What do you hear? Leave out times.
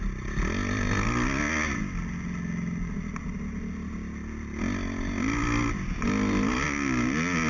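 Motocross bike engine heard from on board while riding a dirt track, revving up and easing off again and again: the pitch climbs with the throttle open and drops as it closes, several times over.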